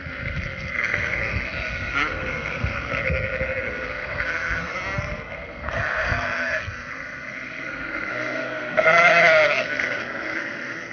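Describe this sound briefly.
A flock of sheep bleating: many overlapping calls.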